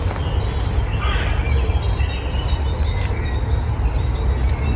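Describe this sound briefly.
Outdoor park ambience.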